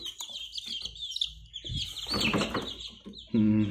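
Young incubator-hatched native chicks peeping continuously, many short falling chirps in quick succession, with a burst of rustling about two seconds in.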